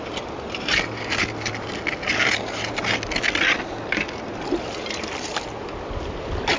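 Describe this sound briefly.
Shovel digging into gravelly creek-bank dirt, its blade scraping and knocking on rocks in scattered strokes.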